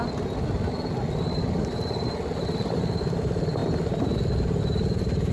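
Motorbike engine running at a steady cruise with a fast, even firing pulse, heard from the bike while riding, picking up slightly about two-thirds of the way through. A faint high chirp repeats every half second or so.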